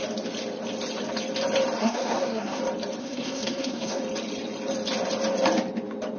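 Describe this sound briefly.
A steady low hum, with a few light clicks and knocks as avocado is scooped from its skin with a spoon into a plastic tub.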